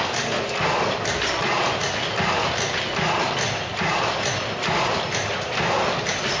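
Stationary gas engine running at a slow, steady speed: a regular knock with a hissing clatter about every 0.8 s.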